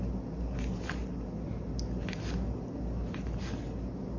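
Panini NBA Hoops trading cards sliding against each other as they are flipped one at a time through a pack: faint, irregular flicks over a low steady hum.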